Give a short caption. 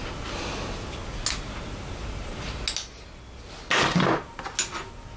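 Small metal tools clinking and knocking against the steel parts of a tool and cutter grinder and the workbench as it is adjusted: a few separate sharp clicks.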